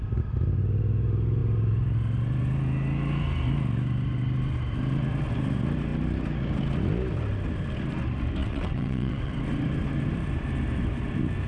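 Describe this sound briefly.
Single-cylinder dual-sport motorcycle engine running steadily under way on a gravel trail, heard from the rider's own bike, its pitch shifting with the throttle. Wind hiss and the clatter of stones under the tyres are mixed in.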